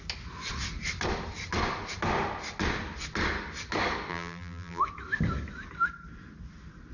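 Six sharp knocks on a hard object, about half a second apart, followed by a short high squeal or whistle that rises in pitch.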